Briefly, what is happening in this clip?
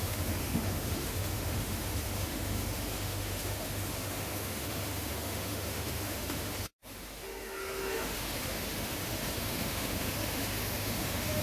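Heavy rain pouring steadily onto a flooded street, with a low engine hum from vehicles driving through the water.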